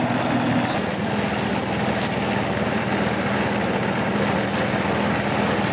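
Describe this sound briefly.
A push-mower engine on a homemade brush-hog deck and a Wheel Horse garden tractor's engine running together at a steady working speed while mowing through tall grass and brush.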